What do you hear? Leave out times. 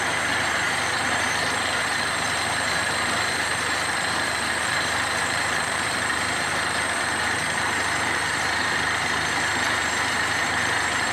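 Truck-mounted borewell drilling rig running steadily while drilling, with compressed air blowing dust and rock cuttings up out of the borehole.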